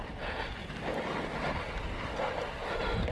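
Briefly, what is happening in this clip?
Downhill mountain bike descending a rough, rocky dirt trail.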